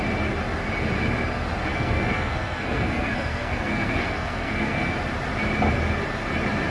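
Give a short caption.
A diesel railcar turning on a railway turntable: a steady low hum and rumble.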